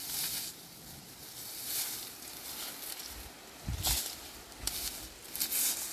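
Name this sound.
rustling leaves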